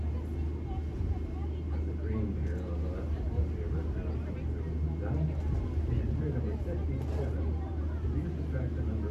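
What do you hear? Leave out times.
Steady low engine drone of a sightseeing cruise boat under way, with people's voices talking indistinctly over it.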